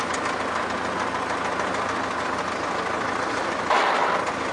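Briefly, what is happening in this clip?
An engine idling steadily.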